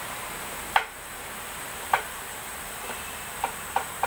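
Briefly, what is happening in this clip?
Light, sharp clicks and taps against a stainless steel pot as food is handled inside it, each with a short metallic ring.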